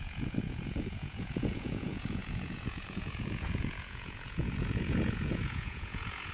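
Small unmanned helicopter in flight, its rotor and motor giving a steady whirring noise, with wind buffeting the microphone in uneven low rumbles.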